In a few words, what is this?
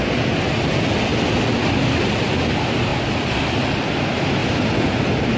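surf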